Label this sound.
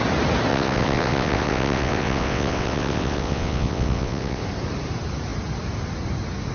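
river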